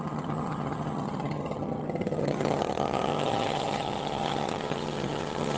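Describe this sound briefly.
Petrol grass trimmer (brush cutter) with a nylon line head, its engine running under load while cutting grass.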